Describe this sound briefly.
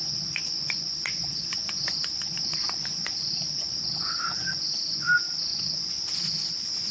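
Crickets chirping steadily.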